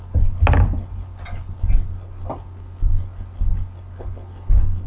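A sharp knock as a person gets up from a wooden chair, then dull, irregular thumps of footsteps walking away, over a steady low electrical hum.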